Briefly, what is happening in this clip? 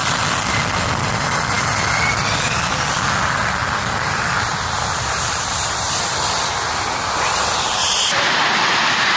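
F-15E Strike Eagle twin turbofan jet engines running on the ground.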